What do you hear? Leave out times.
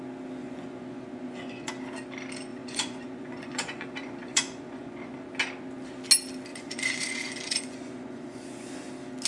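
AC stick (arc) welding.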